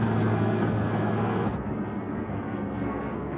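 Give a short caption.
Propeller drone of a large formation of twin-engine C-47 Dakota transport planes, their radial piston engines running steadily and loudly.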